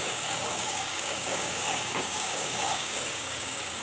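Ground spice paste of cumin, ginger and chilli sizzling as it fries in oil in a steel kadai, stirred with a wooden spatula, at the stage of frying the masala well (koshano). A couple of faint clicks about two and three seconds in.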